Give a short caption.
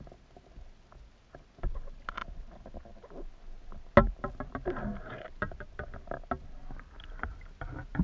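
Underwater handling noise picked up through a speargun-mounted camera's housing: water sloshing and rumbling against the housing, with irregular clicks, knocks and a few heavy thumps as the diver handles the speargun and a speared fish.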